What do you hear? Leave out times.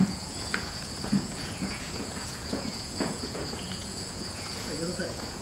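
A steady, high-pitched chorus of insects chirring at two pitches, with a few soft knocks in among it.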